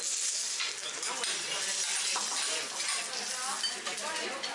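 Vegetables sizzling on a hot steel teppanyaki griddle, a steady hiss, with scattered clicks and scrapes of a metal spatula against the plate.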